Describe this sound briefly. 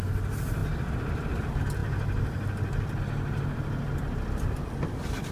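Cab interior of a 1999 GMC Suburban under way, its 5.7 L Vortec V8 running and pulling with road rumble.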